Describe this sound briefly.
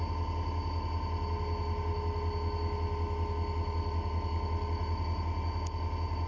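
A stationary diesel-electric locomotive idling with a steady low rumble, a continuous high whine running above it.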